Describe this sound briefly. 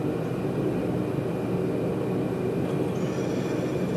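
Sharp metallic knocks and clinks as steel plate and parts are handled.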